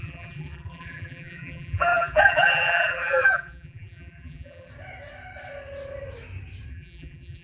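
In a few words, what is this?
rooster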